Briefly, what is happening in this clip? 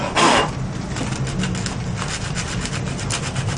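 Sandpaper rubbed by hand over a hardened super-glue-and-baking-soda repair on a plastic clock frame, knocking down the high spots: quiet, quick rubbing strokes.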